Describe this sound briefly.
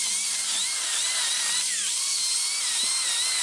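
Zombi 13-amp corded electric chainsaw with an Oregon bar and chain cutting through dead pine logs. Its high motor whine dips in pitch and recovers each time the chain bites into the wood.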